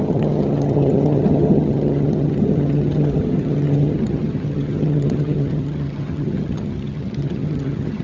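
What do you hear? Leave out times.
Thunder rumbling long and low over rain.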